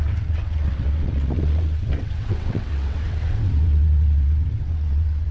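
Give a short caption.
Jeep engine running at crawling speed over trail ruts, its revs rising and falling several times as it is throttled through the washouts.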